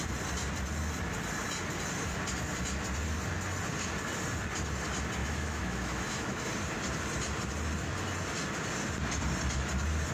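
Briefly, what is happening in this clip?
Steady road and engine rumble of a moving vehicle, heard from inside it, with an uneven low throb.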